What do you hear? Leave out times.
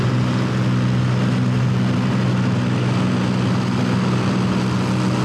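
Allis-Chalmers farm tractor's diesel engine running hard at a steady, unchanging pitch while it drags a weight-transfer sled in a farm stock tractor pull, held at stock engine speed under heavy load.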